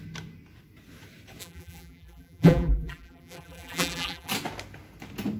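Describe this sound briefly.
Hotel room door being opened: clicks of the handle and lock.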